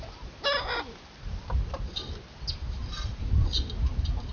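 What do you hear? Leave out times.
Backyard chickens clucking.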